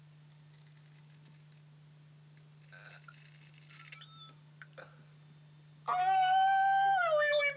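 Scissors snipping faintly through a thick beard. About five and a half seconds in, a man lets out a long, loud, high cry, held on one note and then dropping lower.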